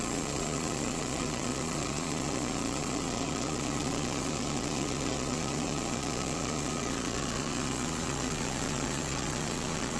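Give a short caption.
Norwood PM14 portable band sawmill's gas engine running steadily under load as the band blade cuts lengthwise through a pecan cant.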